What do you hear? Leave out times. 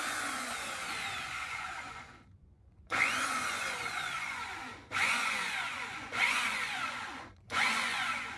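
Electric drill in a drill stand boring 6 mm holes into a car water pump's metal pulley mounting.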